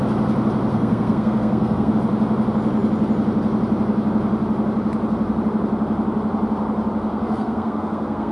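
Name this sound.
diesel train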